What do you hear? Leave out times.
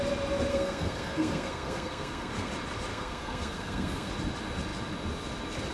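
SBB double-deck intercity train pulling away and slowly receding.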